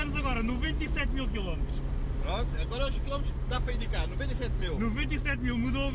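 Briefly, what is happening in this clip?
Honda S2000's four-cylinder VTEC engine pulling hard, its note climbing steadily in pitch.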